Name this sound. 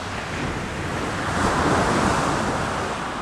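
ocean waves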